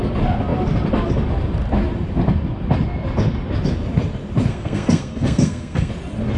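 Indian Railways passenger coach running along the track: a steady rumble with irregular clacks of the wheels over rail joints, heard from the side of the moving coach.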